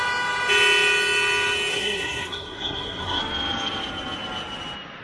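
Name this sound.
vehicle horn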